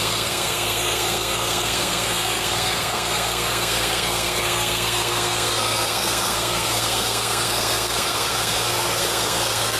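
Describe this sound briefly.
Farmtrac 60 EPI PowerMaxx tractor's diesel engine working hard under heavy load as it tows a loaded truck, with the front wheels lifting.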